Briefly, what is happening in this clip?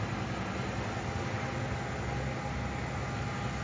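Steady drone inside a moving truck cab on a wet road: a low engine hum with road and tyre noise.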